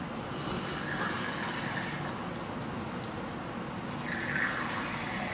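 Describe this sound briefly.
Lemon juice squirted from a plastic lemon-shaped squeeze bottle into a shot glass, in two spurts.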